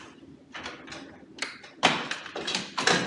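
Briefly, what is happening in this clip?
Plastic and metal clicks and knocks from a copier's fuser (fixing) assembly being connected and slid into its slot.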